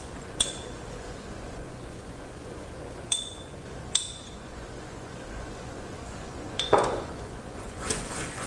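Metal teaspoon tapping against a stainless steel pot while cinnamon is added: four separate sharp, ringing clinks a few seconds apart, then a quick run of lighter clinks near the end.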